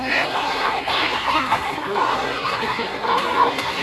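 Dense crowd chatter: many voices talking over one another at once.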